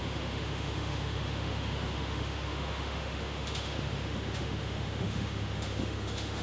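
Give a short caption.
JCB 8016 CTS mini excavator's small diesel engine running steadily.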